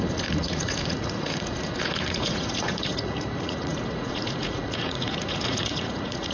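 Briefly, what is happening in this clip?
Water poured slowly from a plastic cup onto packed soil in a plastic tub, trickling and dripping in short spells over a faint steady hiss.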